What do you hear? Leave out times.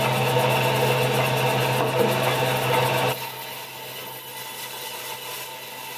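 A wood lathe running with a steady motor hum while a gouge cuts a spinning wooden blank, shaving off wood with a scraping, rasping sound.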